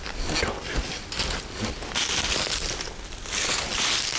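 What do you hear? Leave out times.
Footsteps crunching and rustling through dry fallen leaves and twigs.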